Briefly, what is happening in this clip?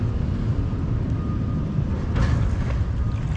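A steady low rumble.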